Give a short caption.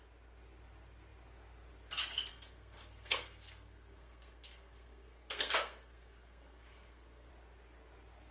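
Short, scattered bursts of rustling and scraping, about seven in all, as artificial pine stems are pushed and worked into a candle ring built on a metal frame. A steady low hum runs underneath.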